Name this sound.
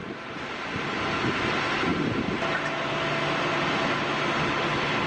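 combine harvester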